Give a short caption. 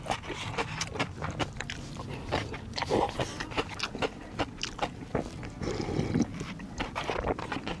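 A person eating yukgaejang cup ramen, slurping and chewing noodles, with many short wet clicks and smacks.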